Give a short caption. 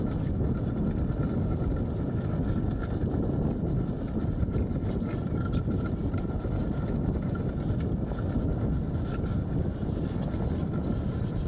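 Steady rumbling noise of a dog-drawn training cart rolling over a dirt and gravel trail, with wind buffeting the microphone.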